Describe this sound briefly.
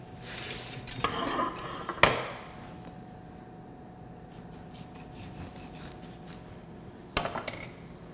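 Kitchen utensils and dishes being handled on a counter.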